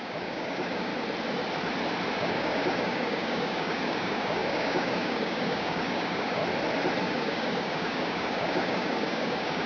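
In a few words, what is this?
noise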